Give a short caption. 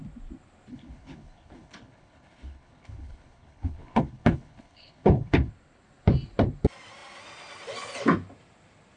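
Wooden handrail being knocked down onto the tops of round wooden railing posts: a run of irregular wooden knocks.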